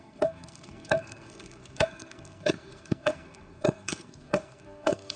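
Wooden baton striking the back of a hatchet set into a short log to split it into quarters. There are about eleven sharp knocks, roughly one every half second or so, coming faster near the end, each with a short ring.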